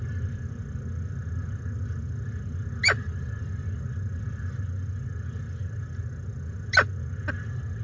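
Steady low rumble from the nest-box microphone, with two short sharp clicks about four seconds apart, the second followed closely by a fainter click.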